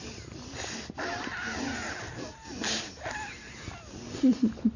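A toddler's breathy puffs and huffs, with a louder blow about three seconds in and a few short voice sounds near the end.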